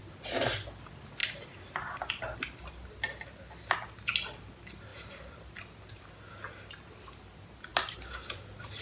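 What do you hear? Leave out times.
Close-up eating of pasta with chopsticks: chewing.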